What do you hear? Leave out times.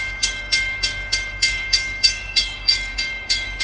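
Railway crossing warning bell ringing in a rapid, even rhythm.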